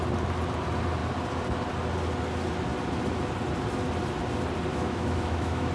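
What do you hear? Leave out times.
Supermarket refrigeration rack's condenser fans running: a steady rush of moving air over a low motor hum, with a few faint steady tones.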